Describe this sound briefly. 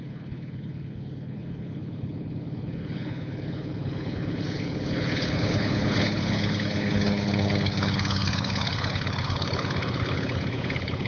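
Antonov An-2 biplane's nine-cylinder radial engine and propeller at full takeoff power.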